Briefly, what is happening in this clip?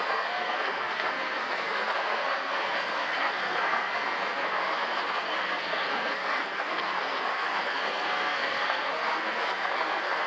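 An ATV running steadily on the move: a constant, noisy engine-and-riding drone.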